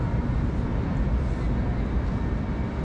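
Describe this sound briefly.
City street traffic: a steady low rumble of engines and tyres from vehicles passing on a busy road, with voices of passers-by mixed in.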